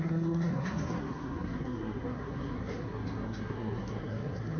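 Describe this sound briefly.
MAN Lion's City hybrid bus heard from inside the cabin: the electric drive's whine rises in pitch as the bus accelerates, holds steady.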